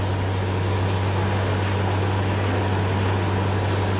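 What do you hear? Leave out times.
Truck-mounted borewell drilling rig running under load: a loud, steady drone from the engine and compressor, blowing water and rock cuttings up out of the bore.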